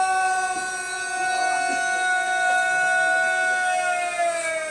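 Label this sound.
shouted command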